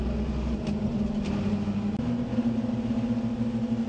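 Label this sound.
mini-truck engine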